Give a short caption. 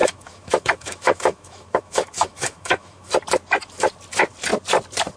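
Chef's knife chopping an onion on a wooden cutting board: quick runs of knocks of the blade on the board, broken by short pauses.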